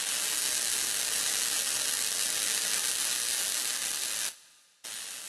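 A steady, even hiss that cuts off suddenly about four seconds in, followed by a shorter, quieter stretch of hiss that fades away near the end.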